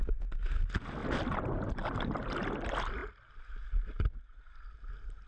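River water rushing and splashing around an inflatable whitewater raft, heard close on the camera's microphone. A loud surge of spray starts about a second in and lasts about two seconds, then drops away, over a steady low rumble.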